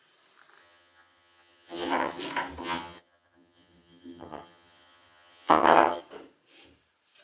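Metal workshop clatter: a quick run of clicks and clanks about two seconds in, softer clinks after it, and one loud sharp knock near six seconds.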